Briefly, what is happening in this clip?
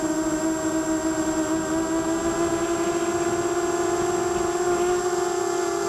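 Quadcopter's electric motors and propellers whining steadily in flight.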